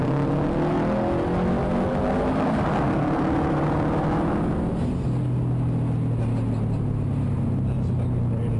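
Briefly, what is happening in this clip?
2011 Subaru WRX STI's turbocharged flat-four running loud against its two-step launch-control rev limiter, stuttering with rapid regular cuts.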